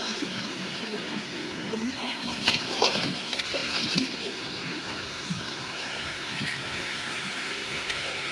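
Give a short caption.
Shallow irrigation-canal water spilling over the lip of a low concrete weir: a steady rush of water.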